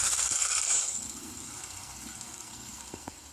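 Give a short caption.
Long-tail boat passing on a canal.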